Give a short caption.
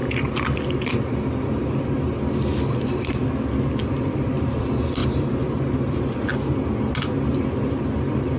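Metal chopsticks and a fork clicking and scraping against an earthenware pot as sauce-coated pasta is stirred and lifted. There are a dozen or so scattered sharp clicks.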